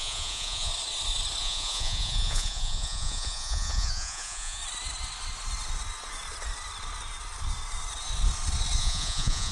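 Electric drive motor and gears of a large 4x4 RC car whining at a high pitch during a speed run, the whine dipping and then climbing again about three and a half seconds in, over a fluctuating low rumble.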